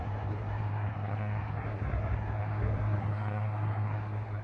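A running engine: a steady drone with a strong low hum, fading out near the end.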